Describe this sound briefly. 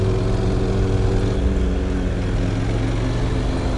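Honda NC 750 parallel-twin motorcycle engine running on the road under steady throttle.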